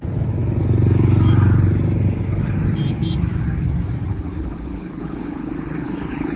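Roadside traffic noise. A motorcycle's small engine passes close by, loudest about a second in, and then eases into a steady hum of passing vehicles.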